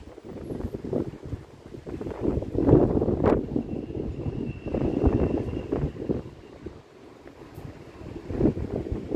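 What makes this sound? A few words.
wind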